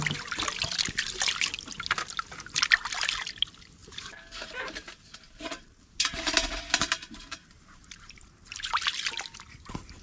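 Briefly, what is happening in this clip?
Water splashing and dripping as pieces of catfish are handled and rinsed by hand in a steel basin of water, in irregular bursts.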